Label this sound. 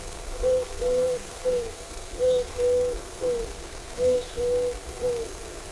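bird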